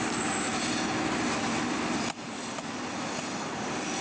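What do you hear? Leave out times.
DR class 114 diesel-hydraulic locomotive running past under load, its diesel engine running steadily over the rumble of the train's wheels on the rails.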